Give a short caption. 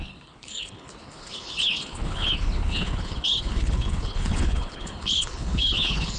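Small songbirds chirping over and over in short, high notes. Now and then there are low thumps and rumbles.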